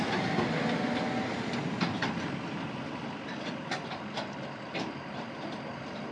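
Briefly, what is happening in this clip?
A semi truck pulling a forage trailer rolls past.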